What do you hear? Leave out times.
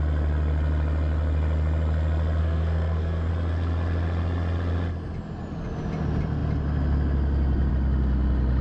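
Exhaust of a Nissan TD42 4.2-litre inline-six turbo-diesel with a T3/T4 turbo and a 3-inch exhaust with one small muffler, heard close at the tailpipe while driving. It drones steadily and dips briefly at gear changes.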